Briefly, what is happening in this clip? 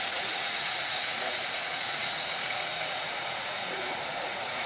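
Electric carving knife running as its reciprocating blades saw through thick mattress foam.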